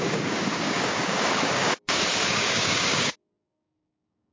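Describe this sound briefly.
Rushing water of several small waterfalls pouring over rock into a pool.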